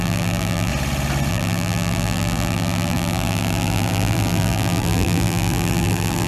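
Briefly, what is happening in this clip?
Kubota Z751 two-cylinder diesel engine of a compact tractor running.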